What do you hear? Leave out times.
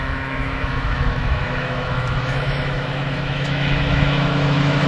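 Race car engines running along a mountain road, a steady engine note that grows louder as the cars come nearer.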